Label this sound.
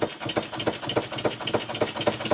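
model steam engine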